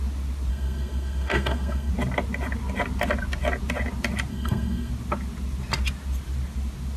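Small flathead screwdriver clicking and ticking against a screw as it is backed out of a white plastic control-panel faceplate, with a removed screw set down on a wooden tabletop; the sharpest click comes about a second in. A faint steady low hum runs underneath.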